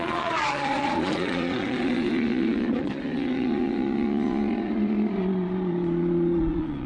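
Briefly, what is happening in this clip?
Lamborghini Huracán Super Trofeo race car's V10 passing close by on track.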